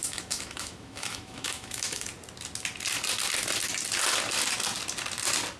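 Small clear plastic packet crinkling in the hands as a doll's pink pacifier is taken out of it. The crinkling comes in quick irregular crackles, sparse at first and thickest and loudest in the second half.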